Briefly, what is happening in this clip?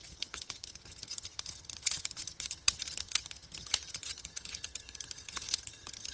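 Wood campfire crackling, with many irregular sharp snaps.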